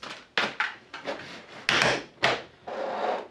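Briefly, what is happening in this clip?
A clear plastic parts organizer box being handled and rummaged through.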